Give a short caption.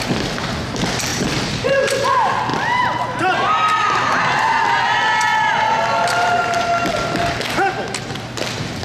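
Exhibition drill rifle being spun, tossed and caught, giving repeated sharp slaps and thuds as the rifle strikes gloved hands and body.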